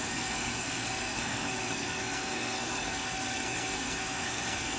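Ganesh Cyclone 32CS CNC turning center running with a steady mechanical hum and a faint steady tone while its sub-spindle is run along the Z-axis.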